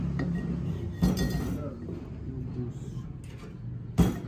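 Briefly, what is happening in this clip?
Sharp metallic clinks of steel telescopic-fork parts knocking together as the damper cylinder and inner fork tube are handled and fitted by hand. There are about six separate clinks, over a steady low background hum.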